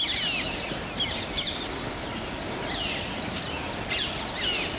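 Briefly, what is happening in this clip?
Wild birds chirping and calling in a dense, continuous chorus of short high calls, with a faint steady high-pitched tone underneath.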